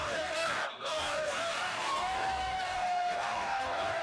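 Wrestling crowd chanting and shouting together in short repeated calls, going over into one long drawn-out shout from about two seconds in.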